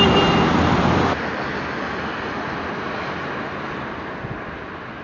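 Road traffic noise, an even hiss of passing vehicles, which changes abruptly about a second in and then fades out gradually.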